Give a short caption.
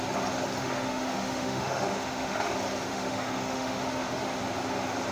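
Sugar syrup boiling hard in a kadai over a gas flame turned up high, a steady bubbling hiss. The syrup is still short of one-string consistency.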